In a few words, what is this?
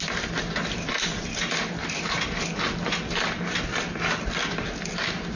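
pepper grinder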